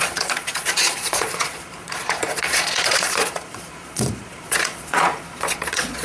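Crinkling and crackling of an MRE cookie pouch being opened and the cookie worked out of it, in irregular bursts with a couple of short lulls.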